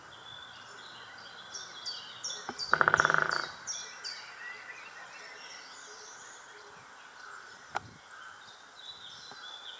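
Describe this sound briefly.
Woodpecker drumming on a beech trunk, picked up loud and piercing through the wood of the tree it is hammering.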